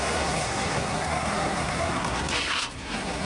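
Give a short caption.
Steady outdoor noise of road traffic at a roadside.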